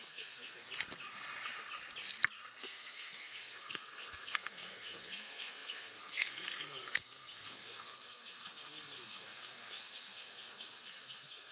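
Insects in a steady high-pitched drone that breaks off briefly twice, with a second insect chirping underneath in a fast, even rhythm; a few sharp clicks.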